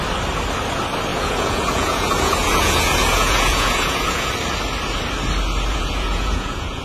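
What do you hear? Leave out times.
Steady road and wind noise from a car driving alongside a line of heavy trucks, with a constant low rumble.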